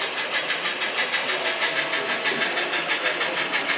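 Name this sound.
model locomotive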